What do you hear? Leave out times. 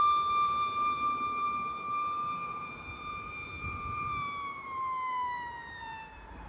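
2017 KME Severe Service 100-foot aerial fire truck's diesel engine rumbling as it pulls out, with wind on the microphone.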